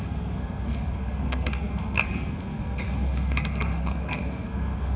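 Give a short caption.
Hard plastic toy food pieces clicking and tapping as they are handled and set down on a plastic tray.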